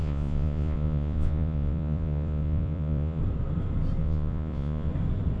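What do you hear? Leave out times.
Forchbahn metre-gauge electric train running, heard from the driver's cab: a steady rumble of wheels on rails with the constant whine of the traction motors.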